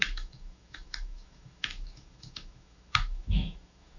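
Typing on a computer keyboard: scattered, irregular key clicks, with a louder keystroke a little past three seconds in.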